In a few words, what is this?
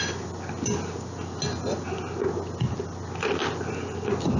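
fork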